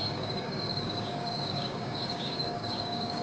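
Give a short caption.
Insects chirring: a high-pitched, rapidly pulsing chirp that keeps on steadily, with short falling chirps mixed in and a steady hum beneath.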